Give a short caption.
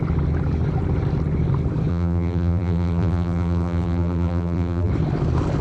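Boat engine running steadily with an even low hum. A few faint clicks come now and then.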